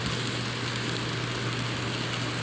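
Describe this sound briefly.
N-scale model freight cars rolling past close by, their wheels clicking and rattling over the rail joints and crossover turnouts.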